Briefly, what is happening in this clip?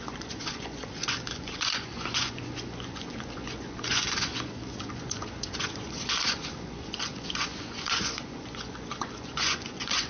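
A dog biting into and crunching a raw apple held in a hand.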